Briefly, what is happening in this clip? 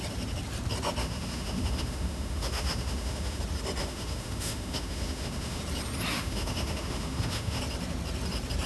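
Submarine 915 fountain pen nib scratching faintly across notepad paper as it writes, with a few faint ticks. The nib gives audible feedback: a little bit scratchy.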